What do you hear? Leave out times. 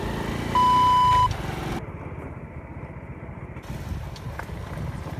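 Motorcycle engine running as the bike rides along a rough road, its pitch rising and falling with speed.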